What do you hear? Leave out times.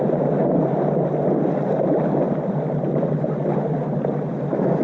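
Lake water splashing and sloshing as a horse and a man wade through the shallows.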